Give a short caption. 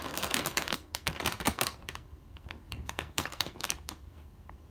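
Clear plastic bags around model-kit runners crinkling in irregular bursts as they are handled, with short quieter pauses between.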